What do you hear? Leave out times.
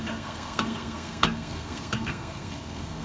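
Steel ladle stirring sweet potato balls in a wok of hot oil.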